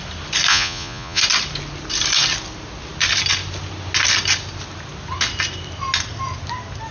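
Metal hoe blade chopping and scraping into garden soil, about one stroke a second, each a sharp scrape; the strokes stop about two-thirds of the way through.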